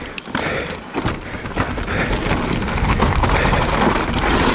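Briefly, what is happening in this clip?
Mountain bike riding fast down a dirt trail, heard from the bike or rider: wind buffeting the microphone in a heavy rumble, with tyre noise and the bike rattling and clicking over bumps.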